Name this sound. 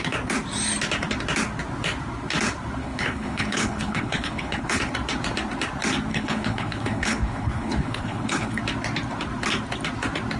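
utensils on bowl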